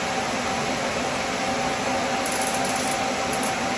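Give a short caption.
Steady hum of a ventilation fan, with a faint steady tone running through it.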